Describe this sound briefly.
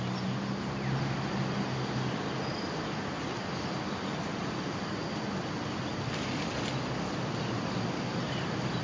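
Outdoor ambience: a steady low hum of distant motor traffic, with a continuous high-pitched insect drone above it.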